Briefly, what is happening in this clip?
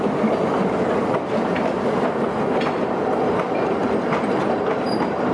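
Narrow-gauge steam train, a Beyer Peacock 2-4-0 tank engine with vintage wooden coaches, rolling slowly past close by, its wheels clacking rapidly over rail joints and pointwork. The sound grows louder as the train comes near.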